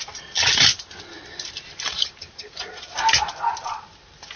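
Gloved hands handling and pulling wire from small scrap transformers: faint rustling with a few short clicks and ticks, the loudest about half a second in.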